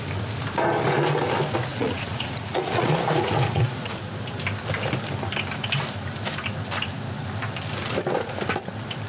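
Deep-frying oil sizzling and crackling irregularly around battered tangsuyuk pork pieces, lifted from the wok in a wire skimmer basket. The crackling swells about a second in and again around three seconds in.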